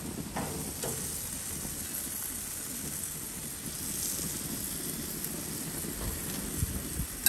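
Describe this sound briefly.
Jerk chicken sizzling on a grill, a steady hiss, with two sharp metallic clinks.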